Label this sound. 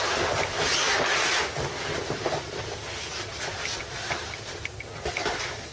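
inflatable tube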